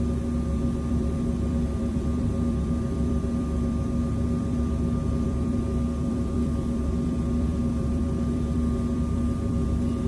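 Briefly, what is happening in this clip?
Steady cabin noise of a jet airliner in descent: a continuous low rumble of engines and airflow with a constant hum.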